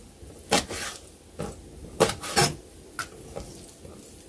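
Knife cutting squid on a cutting board: a handful of faint, separate knocks, about six in four seconds.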